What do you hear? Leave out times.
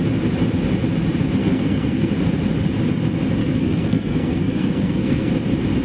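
Steady noise inside an airliner cabin in flight, from the engines and the air rushing past the fuselage.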